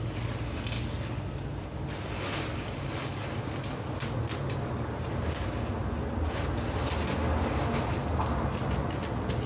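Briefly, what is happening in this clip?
Thin plastic bag rustling and crinkling in irregular bursts as it is twisted around a ball of polyester stuffing.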